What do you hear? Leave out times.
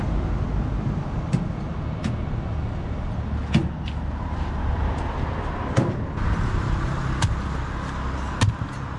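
Road traffic: motor vehicles passing close by, with a steady engine rumble and swells as each goes past.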